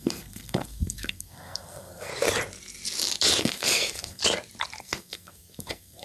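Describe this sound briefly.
Close-miked biting and chewing of a strawberry wrapped in edible gold leaf. Faint mouth clicks come first.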